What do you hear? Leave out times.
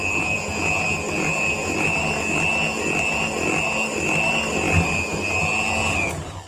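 Electric hand mixer beating flour into cake batter.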